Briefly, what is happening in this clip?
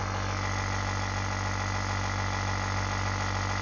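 12-volt electric air pump running steadily, inflating an inflatable boat through its hose.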